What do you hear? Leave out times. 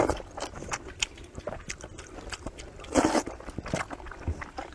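Noodles in broth being slurped and chewed close to the microphone.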